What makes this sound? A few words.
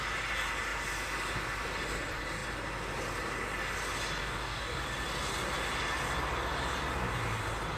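steam locomotive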